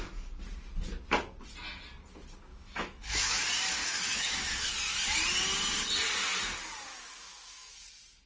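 A few handling clicks and knocks, then a corded electric drill runs steadily for about three and a half seconds, driving a self-tapping screw, and winds down near the end.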